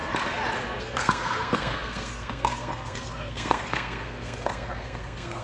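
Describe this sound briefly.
Pickleball play: irregular sharp pops of paddles hitting the plastic ball, and the ball bouncing on the court, from several courts at once, over steady background chatter.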